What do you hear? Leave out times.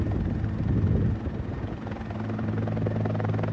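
Helicopter flying overhead.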